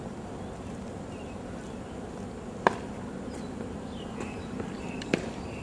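Open-air parade-ground ambience: a steady wash of background noise with scattered faint high chirps. Two sharp knocks about two and a half seconds apart, the second a little quieter.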